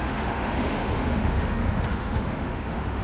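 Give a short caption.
City street ambience.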